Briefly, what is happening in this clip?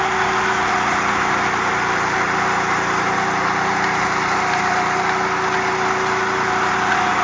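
Engine of a ride-on power trowel running steadily as its twin rotors finish a wet concrete slab, a loud, even drone.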